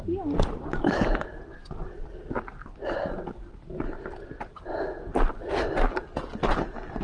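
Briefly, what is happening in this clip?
A hiker's footsteps scuffing and crunching irregularly over rock and a gravelly dirt trail.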